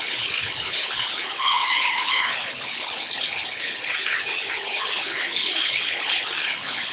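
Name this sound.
rain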